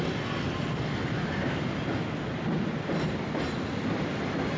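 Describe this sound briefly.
Passenger train rolling past: steel wheels clattering over the rail joints and a steady running rumble.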